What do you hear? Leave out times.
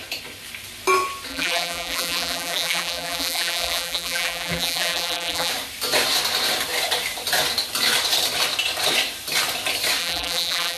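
Clams in their shells tipped into a hot wok and stir-fried with a metal spatula: shells clattering and the spatula scraping the wok over a frying sizzle.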